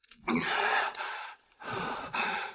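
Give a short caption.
A man's heavy, ragged breathing.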